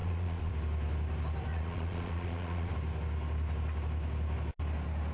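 Fishing trawler's diesel engine running at a steady low drone, with a brief dropout about four and a half seconds in.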